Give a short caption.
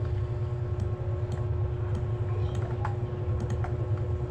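Scattered, irregular clicks of a computer keyboard being pressed, over a steady low hum.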